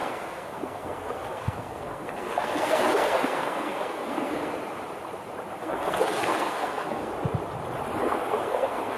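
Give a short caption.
Sea surf.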